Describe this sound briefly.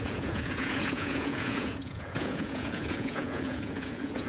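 Mountain bike rolling fast down dirt singletrack: knobby Maxxis tyres rumbling over dirt and gravel, with a steady hum and scattered knocks as the bike goes over bumps.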